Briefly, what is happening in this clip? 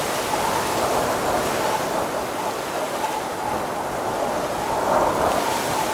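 Tropical windstorm: strong wind rushing through palm fronds, with surf washing on the shore.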